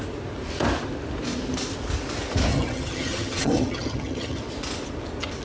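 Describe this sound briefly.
Trading cards being handled on a tabletop: a series of sharp, separate taps as cards and stacks of cards are set down and squared against the table, with faint shuffling between them over a low steady hum.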